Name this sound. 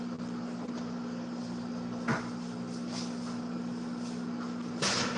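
electric motor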